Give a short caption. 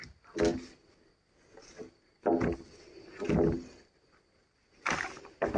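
Freshly sawn wooden boards knocking against each other and against a log as they are set down one after another: about nine hollow, ringing wooden knocks with short pauses between them.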